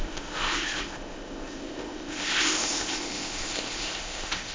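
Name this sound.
washing machine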